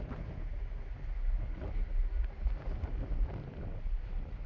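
Strong wind buffeting the microphone on a ferry's open deck: a loud, gusty low rumble that swells and drops.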